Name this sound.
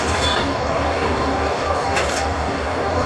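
freight train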